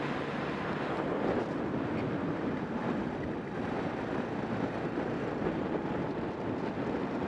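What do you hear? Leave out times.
Racing kart engine running hard, heard from an onboard camera, under heavy wind noise on the microphone. The engine note rises and falls a little as the kart goes through the corners.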